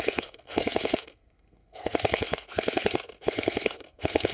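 Airsoft gun firing short full-auto bursts: about six rapid rattles of shots, each roughly half a second long, with brief pauses between them.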